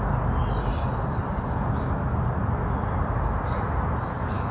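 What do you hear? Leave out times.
Small birds chirping and calling on and off, with a steady low background rumble of outdoor noise.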